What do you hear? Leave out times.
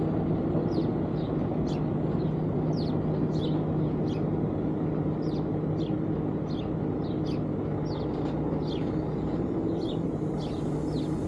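A heavy diesel engine running with a steady low drone, while small birds chirp rapidly and repeatedly over it.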